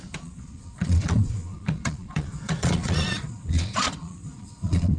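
Volvo XC60 electric parking brake motors whirring briefly as the brake is worked from its dash switch, heard from inside the cabin among several knocks and clicks. The brake is operating again after its control unit was repaired.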